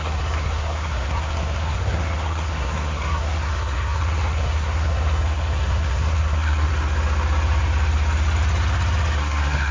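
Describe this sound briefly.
Honda CB125F's 125cc single-cylinder four-stroke engine being started and left idling. A few clicks and a short hum come first.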